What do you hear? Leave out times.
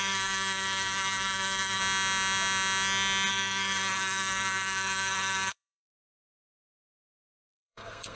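Electric toothbrush running with its head pressed against a plate: a steady, even-pitched buzz, with fainter higher tones coming and going.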